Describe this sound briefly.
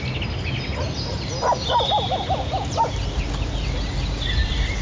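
Dawn chorus of woodland birds: many short chirps and whistling calls overlapping.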